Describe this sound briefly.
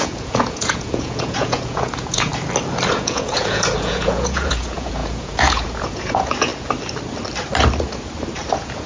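Close-up mouth sounds of eating instant carbonara noodles: wet chewing and slurping, with scattered sharp clicks as the fork hits the bowl.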